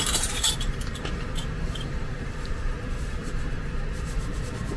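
Light clicks and rattles of metal measuring spoons on a ring being handled while salt is measured out over a bowl of flour, loudest in the first second, then a few faint ticks over a low steady hum.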